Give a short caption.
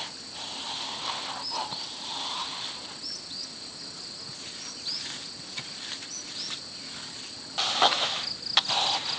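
A long straightedge scraping over wet concrete in repeated rasping sweeps, with a few sharp knocks. Behind it runs a steady insect chorus with short pulsing trills.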